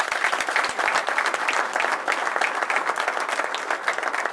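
Audience applauding at the end of a speech, many hands clapping steadily.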